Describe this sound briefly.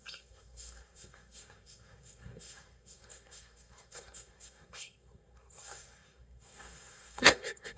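Scattered short clicks and brief spritzes from a hand-pump sprayer on a plastic bottle misting a bathing cockatiel.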